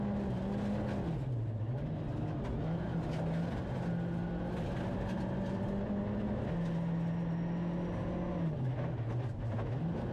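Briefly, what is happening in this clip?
Skoda Fabia Rally2 evo's turbocharged 1.6-litre four-cylinder engine heard from inside the cabin at stage pace, its revs climbing and dropping again and again through gear changes.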